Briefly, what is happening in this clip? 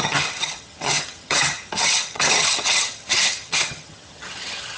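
Metal end cap being worked onto the open end of a Canton Accusump oil accumulator cylinder.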